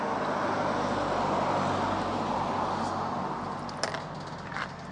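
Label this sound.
water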